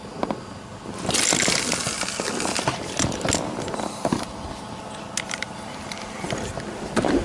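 Rustling and crinkling handling noise, with a louder rush about a second in and a few sharp clicks after it.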